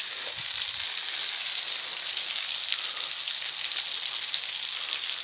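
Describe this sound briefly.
Thin streams and spray of a small waterfall falling and pattering onto a mossy rock face.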